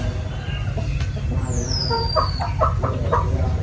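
Chickens clucking in short bursts in the background, with one high whistle falling in pitch about halfway through, over a steady low hum.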